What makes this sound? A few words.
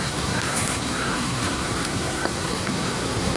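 birds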